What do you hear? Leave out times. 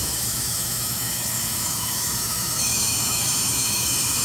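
Handheld laser cleaning system running with its laser not yet firing: a steady hiss with several high whines.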